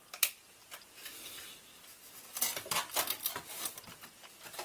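Clicks and rattles of a graphics card and its power cables being fitted into a steel PC case: one sharp click about half a second in, then a quick run of clicks and knocks in the middle as the card is pressed into its slot.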